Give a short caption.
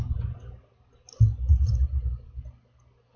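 Typing on a computer keyboard.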